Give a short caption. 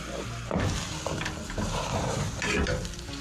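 Wooden cooking stick stirring and pressing stiff ugali in an aluminium pot.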